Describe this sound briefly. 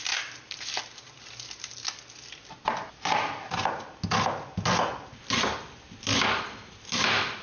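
Chef's knife slicing an onion on a cutting board: crisp cuts and knocks of the blade on the board.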